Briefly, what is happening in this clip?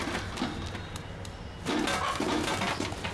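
A rooster shooed about a small kitchen.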